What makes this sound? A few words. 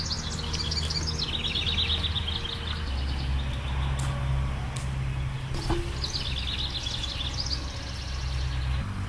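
songbird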